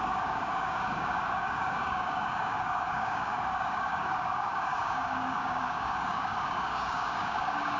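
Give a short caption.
Tram wheels squealing against the rails on a curve: a loud, steady, high-pitched screech held throughout.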